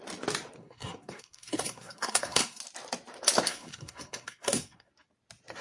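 Plastic magnetic building tiles clacking together as they are lifted off stacks and set down, a run of irregular sharp clicks with a short pause about five seconds in.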